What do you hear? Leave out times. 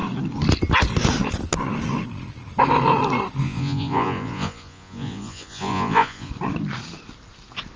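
Two puppies play-fighting, growling and letting out short sharp yelps in irregular bursts.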